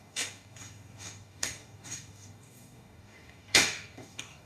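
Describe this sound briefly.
Hand-twisted pepper mill grinding black pepper.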